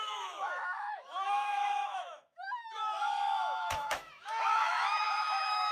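A group of people shouting together in long drawn-out calls, then two sharp pops of hand-held confetti cannons about three and a half seconds in, followed by a crowd screaming and cheering.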